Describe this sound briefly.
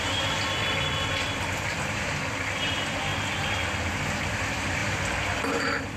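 Steady rushing of a lit gas stove burner under a pot of simmering curry.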